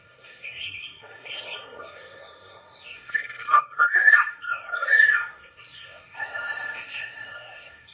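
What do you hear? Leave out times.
Caged black-naped oriole of the Sumbawa variety (kepodang Sumbawa) singing in bursts.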